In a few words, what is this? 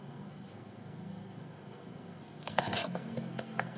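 kitchen utensil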